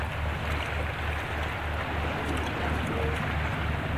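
Pump boat's engine running with a steady low throb, about four to five beats a second, under a steady hiss of wind and water.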